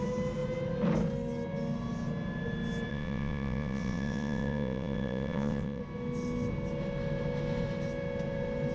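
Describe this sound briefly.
Caterpillar 926M wheel loader running under load while pushing a snow plow.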